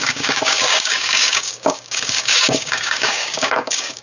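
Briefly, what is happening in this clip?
Clear plastic packaging bags and a plastic tray crinkling and rustling as they are handled, in many short irregular crackles.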